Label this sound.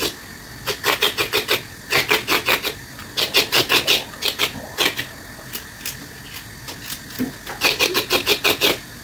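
vegetable peeling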